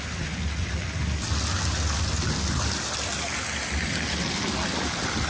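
Fountain water splashing steadily into its basin, a hissing rain-like patter that grows brighter about a second in, over a low, uneven rumble.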